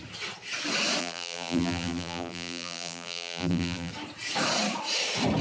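Oars of a small wooden rowing boat dipping and pulling through calm river water in a steady rhythm, a splashy swish about once a second.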